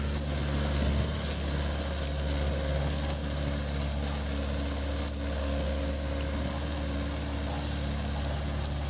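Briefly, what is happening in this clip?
Mahindra 575 DI tractor's four-cylinder 2730 cc diesel engine running steadily under load while it pulls a fully loaded sugarcane trolley.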